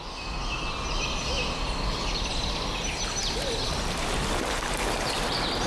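Forest ambience fading in from near silence: birds chirping and calling over a steady outdoor hiss, with rushing water swelling in near the end.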